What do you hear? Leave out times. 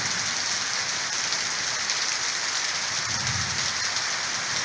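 Heavy rain pouring steadily in a thunderstorm, a dense even hiss, with a few low rumbles now and then.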